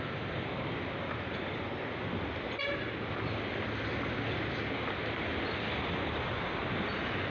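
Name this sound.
road traffic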